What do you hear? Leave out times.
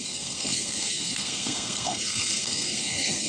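MC Tomount titanium tent stove with a wood fire burning inside, giving a steady sizzling hiss.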